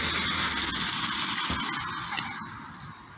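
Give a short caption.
A car driving past on a wet road.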